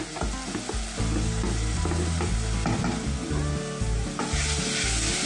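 Freshly washed quinoa sizzling in hot oil with browned onion and garlic in a metal pot, stirred with a wooden spoon that knocks against the pot a few times. The sizzle grows louder near the end.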